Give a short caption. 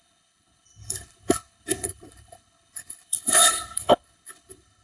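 Stainless steel tiffin box lid being fitted and pressed shut on the container: light metal clinks.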